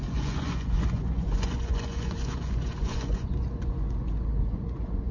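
Steady low rumble of a car idling, heard from inside the cabin, with faint clicks and crinkles of eating and drinking through the first few seconds.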